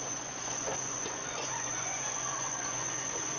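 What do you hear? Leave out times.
Steady high-pitched insect chirring over a low, steady hum, with a few faint ticks and rustles as adhesive flashing tape is pressed onto plywood sheathing.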